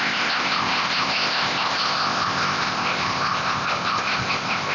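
Model trains running on the layout's track: a steady whirring run of small electric motors and wheels on rails, with a faint fast clicking.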